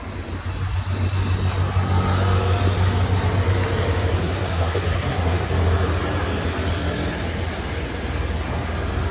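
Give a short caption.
Road traffic on the street beside a bike path.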